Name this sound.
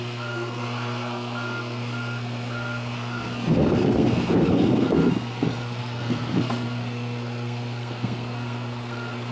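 reversing beeper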